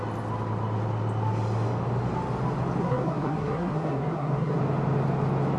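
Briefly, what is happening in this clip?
Diesel engine of a KiHa 185 railcar heard from inside the carriage, running steadily.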